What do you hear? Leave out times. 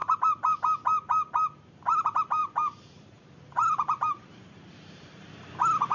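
Zebra dove (perkutut) cooing.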